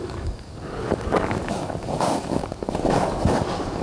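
Boots scuffing and crunching on snow-covered ice in irregular, faint steps, with a few rustles.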